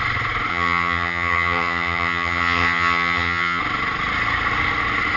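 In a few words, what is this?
dirt bike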